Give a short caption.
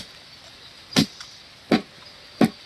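Heavy meat cleaver chopping a whole country chicken through bone into pieces on a wooden chopping block.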